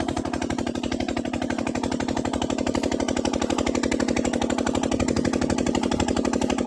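A small engine running steadily: a rapid, even pulse of about a dozen beats a second over a steady hum.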